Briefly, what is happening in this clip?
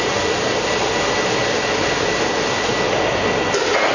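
Steady running noise of an automatic bagging and palletising line: conveyor rollers and drive motors turning, with a faint steady whine over most of it.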